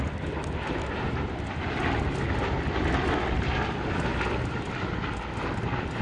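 Bristol Blenheim's two radial engines droning steadily as it flies past, getting a little louder about two seconds in.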